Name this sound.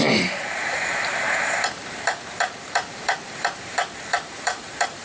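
hammer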